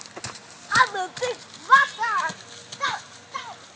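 A young child's high voice giving several short wordless cries whose pitch bends and falls, about one a second, with a few sharp knocks near the start.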